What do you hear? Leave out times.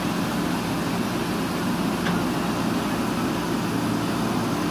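Diesel engine of a JCB 3DX backhoe loader running steadily under load while the backhoe arm digs, a continuous even drone.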